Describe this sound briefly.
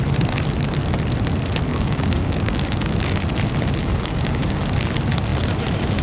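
Steady city street ambience during a snowfall: a constant low rumble with faint, scattered light ticks over it.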